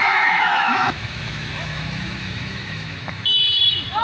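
Spectators shouting and cheering for about the first second, then a lower background murmur of the crowd. A brief high, steady tone sounds near the end.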